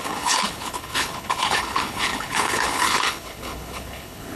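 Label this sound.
plastic bag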